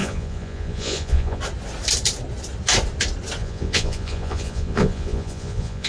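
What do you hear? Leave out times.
Scattered clicks and knocks of gloved hands handling the battery terminals and wiring in a boat's battery compartment.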